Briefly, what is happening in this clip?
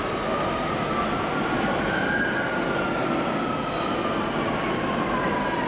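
Electric metro train pulling into the station: rumble and wheel noise with the traction motors' whines gliding in pitch, the strongest falling steadily as the train slows.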